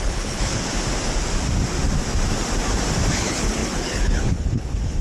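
Small waves washing onto a sandy beach, with wind buffeting the microphone in low, gusty rumbles.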